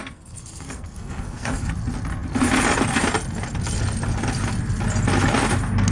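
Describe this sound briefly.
Steel tire chains clinking and rattling link on link as they are lowered into a plastic bucket.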